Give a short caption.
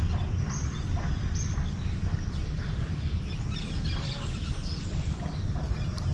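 Outdoor pondside ambience: birds calling on and off over a steady low rumble.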